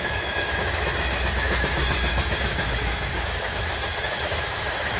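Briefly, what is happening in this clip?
Long freight train of covered hopper cars rolling past: a steady rumble and clatter of wheels over the rail joints.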